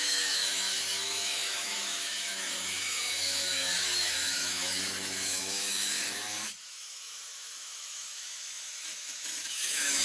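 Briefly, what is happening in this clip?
A power saw cutting out a faceplate, its motor running with a steady pitch that sags and recovers as it works through the cut.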